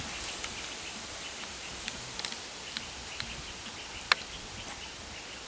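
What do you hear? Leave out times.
Outdoor ambience.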